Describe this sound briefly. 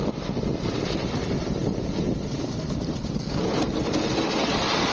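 Wind rushing over the microphone of a snowboarder riding downhill, mixed with the hiss of the board sliding on snow. The noise is steady and loud, shifting slightly a couple of times.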